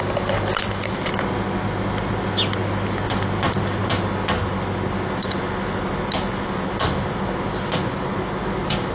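A bird's beak tapping on window glass: sharp, irregular clicks, roughly one or two a second and uneven in strength, the loudest about half a second in.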